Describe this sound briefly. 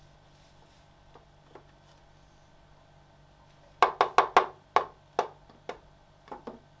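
Spring pole lathe turning a jacaranda plate.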